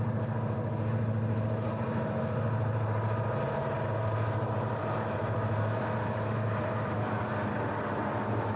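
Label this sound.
diesel locomotive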